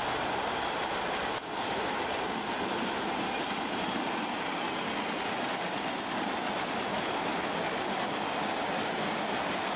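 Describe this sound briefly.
MBTA Red Line subway train running past on the tracks: a steady, loud rumble of wheels on rail.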